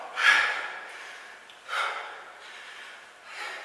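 A man breathing hard from exertion during a set of air squats: three short, sharp breaths about a second and a half apart, the first the loudest.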